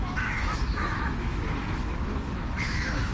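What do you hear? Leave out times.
A crow cawing.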